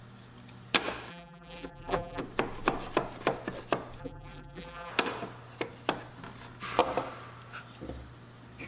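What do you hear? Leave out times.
Wooden mortise plane worked in short back-and-forth strokes across a hinge gain in a board. Its iron scrapes and shaves the last fibres from the recess, with quick light clicks and knocks of the wooden body on the work.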